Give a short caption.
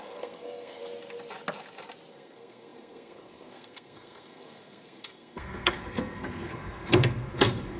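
A ratchet clicking quickly and steadily as it turns the rusty mounting nut of a truck's rear shock absorber.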